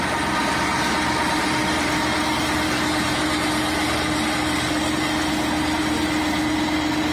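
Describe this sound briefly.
Tractor engine running steadily under load, driving a PTO-driven flail mulcher that shreds crop stubble.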